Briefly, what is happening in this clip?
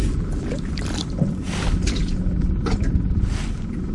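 Wind rumbling on the microphone and small waves lapping against a small aluminum boat's hull, with a few short light clicks scattered through.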